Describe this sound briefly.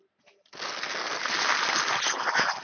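A foil trading-card pack crinkling and rubbing right against the microphone.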